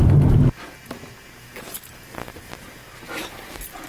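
Car engine and tyre rumble heard from inside the cabin while driving on an unpaved road, cutting off abruptly less than a second in. After that, a quiet room with a few faint knocks and clicks.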